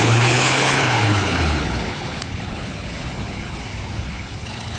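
Singer Chamois with its rear-mounted 875 cc four-cylinder engine driving past at low speed. The engine note rises and then drops in pitch as the car passes and pulls away, fading to a quieter steady hum. There is a single sharp click about halfway through.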